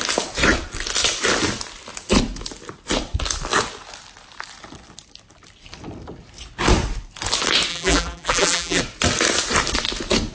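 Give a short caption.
Hands squeezing, stretching and folding a thick, sticky slime full of foam beads, giving dense crackling and popping as air pockets burst. It comes in bouts.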